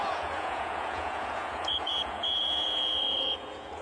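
Referee's whistle blown three times, two short toots and then a long blast, signalling full time. A background murmur of voices from the field runs under it.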